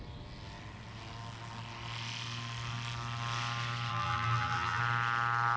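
Zenith 701 STOL's Rotax 914 Turbo four-cylinder engine and propeller at full takeoff power, a steady pitched drone that grows louder from about one and a half seconds in as the plane rolls and lifts off toward the camera.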